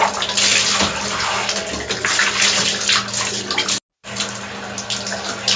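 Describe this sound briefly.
Shower water running from a handheld hose and splashing, with a steady low hum underneath.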